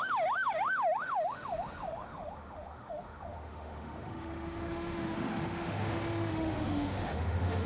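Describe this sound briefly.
Police vehicle siren in a fast yelp.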